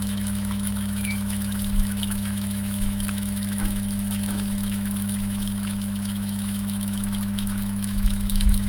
Kehra alajaam, Paasiku, Harju maakond, Estonia - Melting snow
Snow is melting and dripping from the roof. An electrical substation can be heard in the background. Trucks are passing by.
Harju maakond, Eesti, 14 April 2020, 12:19